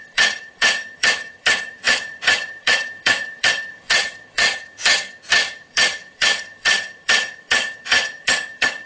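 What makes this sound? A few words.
hammer on anvil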